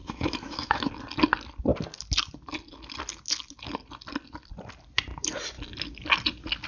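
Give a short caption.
Close-miked chewing of thick, saucy oven-baked spaghetti, with many short wet mouth clicks.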